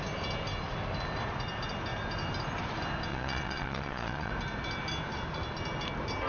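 Locomotive air horn of an approaching train, silent at first and sounding again about a second before the end, over a steady low rumble.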